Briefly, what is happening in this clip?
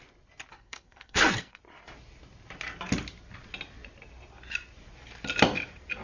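Pneumatic air ratchet run in a series of short bursts, backing out the 10 mm bolts that hold the water pump on a Subaru EJ257 engine block, with metal clinks of bolts and tools between the bursts.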